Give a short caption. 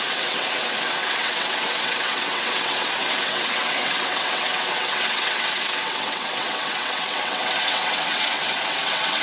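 A twin-engine Eurocopter Dauphin rescue helicopter with a fenestron tail hovers close by while winching a crewman up. Its rotors and turbines make a loud, steady rush with a whine through it.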